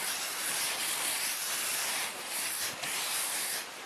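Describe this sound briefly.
Forge blower driving air into a charcoal hearth fire, a loud steady hissing rush.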